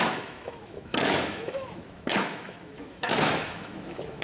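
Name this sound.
rhythmic strikes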